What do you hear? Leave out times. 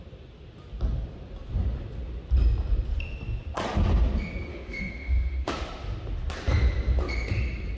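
Badminton rally.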